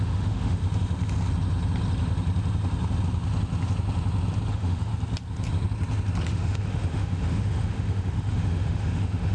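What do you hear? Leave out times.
Suzuki KingQuad ATV's single-cylinder four-stroke engine running under load in a muddy ditch. It holds a fairly even speed.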